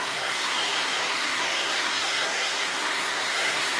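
Kitchen exhaust vent fan running with a steady, even airy noise.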